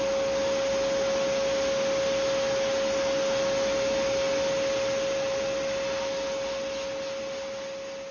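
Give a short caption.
Sandblast cabinet in use, blasting paint off a painted rock: the loud hiss of the blast gun over a steady motor whine.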